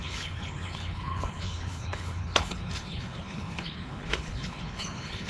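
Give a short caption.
Scattered knocks and clunks of a Craftsman LT1000 lawn tractor being tipped over onto its side.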